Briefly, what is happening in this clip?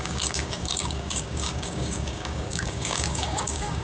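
Close-miked biting and chewing of a chicken roll, with many small irregular mouth clicks, over a faint steady hum.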